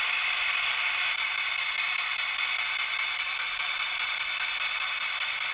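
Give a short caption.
Spirit box radio static: a steady hiss from the handheld device's small speaker, with no voices coming through.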